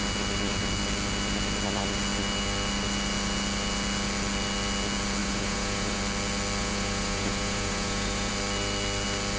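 Steady low electrical hum with a faint hiss, under a thin high tone that comes and goes.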